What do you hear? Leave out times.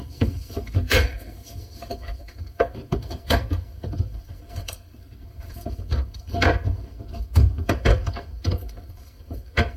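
Plastic and metal parts of a sink drain fitting being handled and fitted by hand, making irregular clicks, knocks and light rattles over a steady low hum.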